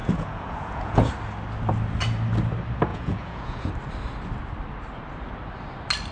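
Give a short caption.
Irregular knocks and clinks of footsteps on wooden scaffold boards strewn with broken clay roof-tile fragments.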